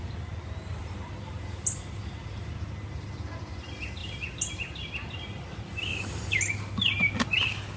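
Birds chirping in short runs of calls over a steady low background hum, with a couple of sharp clicks and a few louder knocks near the end.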